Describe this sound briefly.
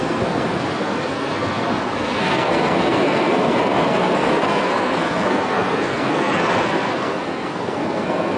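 Small sea waves breaking and washing up a sand-and-pebble beach.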